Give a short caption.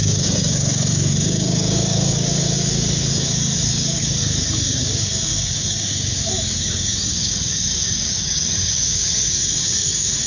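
Steady outdoor ambience: a constant high insect drone over a low, steady rumble of vehicle engines.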